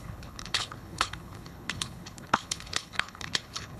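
Hard plastic parts of a Hikarian Ukkari transforming toy locomotive clicking and snapping as they are pressed and fitted together by hand, a string of sharp, uneven clicks.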